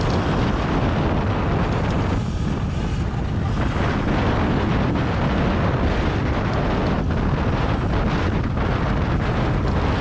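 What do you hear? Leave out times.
Loud, steady wind noise buffeting the microphone while riding an electric dirt bike along a dirt trail, with a low rumble from the ride underneath.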